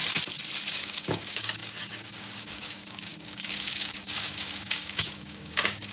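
Clear plastic wrapping crinkling and crackling as it is handled and pulled off a bag's metal chain strap.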